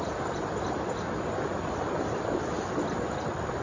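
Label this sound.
hoe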